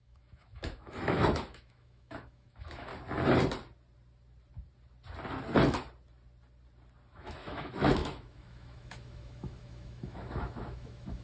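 Dog slowly climbing wooden stairs: a scuffing creak from the treads about every two seconds as it steps up, with faint clicks between.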